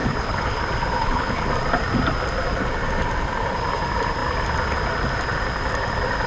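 Underwater ambience as picked up by a camera in a waterproof housing: a steady muffled hum and hiss with a faint steady high whine, and a few faint scattered clicks.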